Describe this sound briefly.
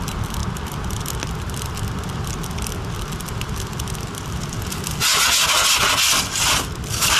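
Perforated metal pizza peel scraping against the floor of a charcoal pizza oven as the pizza is slid onto it and turned.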